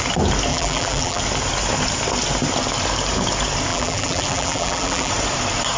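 Raw potato sticks deep-frying in hot oil in a black pan: a steady bubbling sizzle, the oil boiling up around the freshly added, still-cool potatoes. A few sharp clicks come just after the start and one more near the end.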